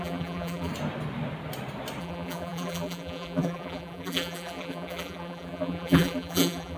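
Light, irregular ticks and clicks over a faint low hum, with a louder tap about three and a half seconds in and two sharper knocks close together near the end.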